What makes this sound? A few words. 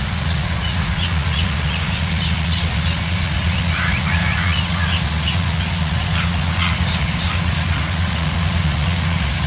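tractor engine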